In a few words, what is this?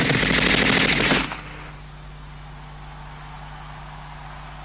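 machine gun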